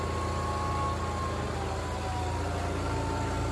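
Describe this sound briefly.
Two diesel tractors, a Kubota MU5501 and a New Holland 3600, running hard under full load as they pull against each other in a tug-of-war.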